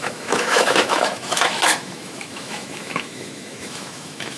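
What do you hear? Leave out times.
A small white cardboard box being slid open and handled, with irregular scrapes, rustles and taps.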